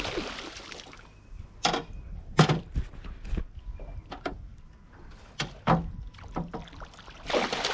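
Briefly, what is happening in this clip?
A hooked threadfin salmon splashing at the surface beside a boat.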